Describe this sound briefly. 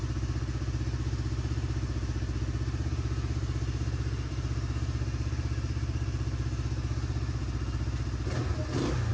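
Honda XL175's single-cylinder four-stroke engine idling steadily, its top end freshly rebuilt with a new camshaft.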